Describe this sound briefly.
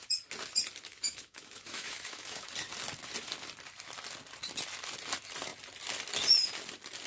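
Pet bird squeaking in several runs of short, high-pitched calls, over steady crinkling and rustling as a rolled diamond painting canvas is opened out.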